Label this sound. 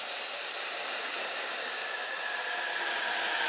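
train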